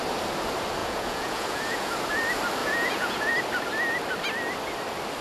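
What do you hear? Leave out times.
Calls of a mixed flock of coastal seabirds over a steady wash of surf.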